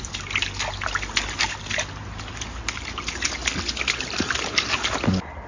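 Shallow stream trickling over stones, with a Rottweiler splashing through it and lapping water, making many short wet splashes.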